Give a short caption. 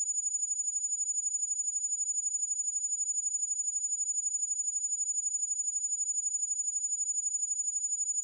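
A pure 6912 Hz sine-wave test tone, a single high-pitched steady whistle held at a constant level.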